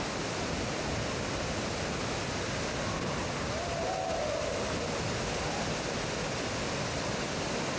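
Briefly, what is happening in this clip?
Steady rushing roar of a waterfall pouring into a pool, constant throughout.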